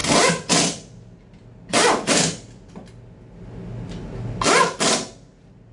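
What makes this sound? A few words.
impact wrench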